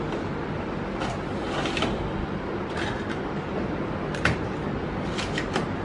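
A CD being loaded into a Fujitsu laptop's disc drive tray and the tray pushed shut: a run of short plastic clicks and rattles, the sharpest about four seconds in and a quick cluster about a second later, over a steady background hiss.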